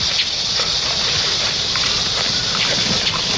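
Rainforest ambience: a steady high insect drone with scattered faint ticks and rustles.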